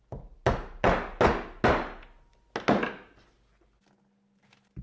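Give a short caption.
Electric drill boring holes near the rim of a wooden shield, run in a series of bursts.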